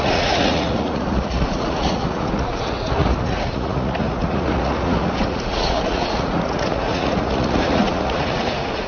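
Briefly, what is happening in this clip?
Wind rushing over an action camera's microphone during a downhill ski run, mixed with skis hissing and scraping over snow.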